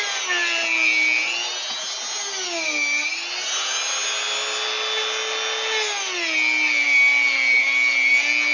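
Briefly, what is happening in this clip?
Handheld rotary tool running at high speed with a whine. Its pitch sags and recovers several times as it is pressed against a small sewing-machine part to clean it.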